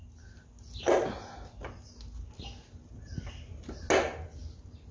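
Two sharp knocks about three seconds apart, each with a short ringing tail, with faint clicks between them, as a piston is pushed down and out through its cylinder bore in an Audi 2.0T four-cylinder engine block.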